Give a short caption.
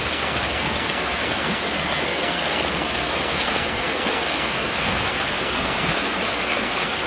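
Shallow mountain stream rushing and babbling over a cobble bed, a steady water noise.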